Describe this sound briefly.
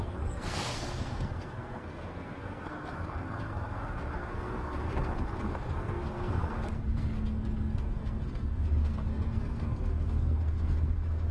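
Engine of an old converted bus running steadily on the move, heard from inside the cab as a loud low hum.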